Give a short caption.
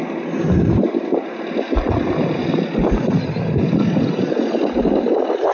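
Wind buffeting the microphone in irregular low gusts, with a few faint knocks.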